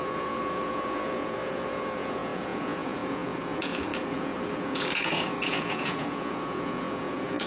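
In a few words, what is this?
vending machine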